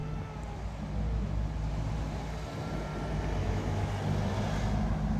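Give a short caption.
A motor vehicle passing on a road.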